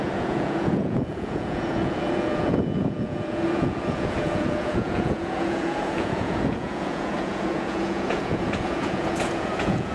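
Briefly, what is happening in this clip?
Metrovalencia electric train arriving at a station over a steady hum: its motors whine in a slowly rising tone.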